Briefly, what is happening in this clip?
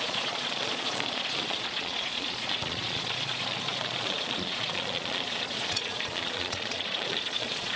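Fried rice frying in a large wok, a steady hissing sizzle.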